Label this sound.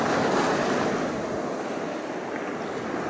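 ocean waves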